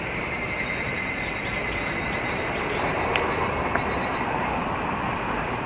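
Steady high-pitched drone of summer insects, with two faint clicks about halfway through.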